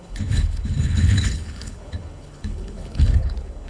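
Handling noise as white crystals are dropped into a small glass bottle and the bottle is worked in the hands: a scraping rustle with a faint ring of glass. It comes in two spells, a longer one starting just after the start and a short one about three seconds in.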